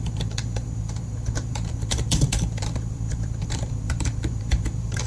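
Typing on a computer keyboard: an irregular run of key clicks, with a few louder keystrokes about two seconds in, over a faint steady low hum.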